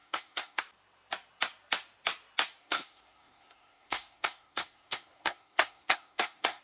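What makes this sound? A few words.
hammer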